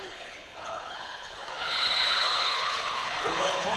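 Indoor volleyball rally: ball contacts on hands and court, then crowd and player voices swelling about two seconds in as the point is won.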